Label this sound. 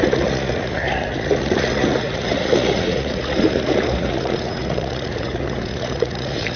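waves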